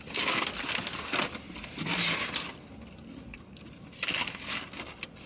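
Packaging and paper crinkling and rustling in several short bursts as things on the table are moved about in a search for a misplaced phone.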